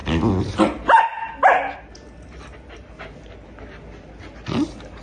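Corgis play-fighting: a low grumbling, then two sharp, high-pitched barks a little over half a second in, and one more short dog sound near the end.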